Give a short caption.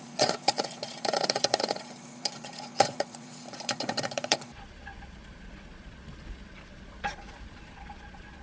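Beaten egg sizzling in a square nonstick egg-roll pan on a gas burner, with frequent sharp clicks and scrapes as fried rice is spooned onto the egg and a wooden spatula works and rolls the omelette against the pan.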